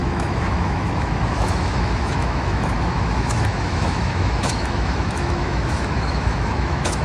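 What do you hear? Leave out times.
Steady low rumble of distant road traffic, with scattered faint ticks.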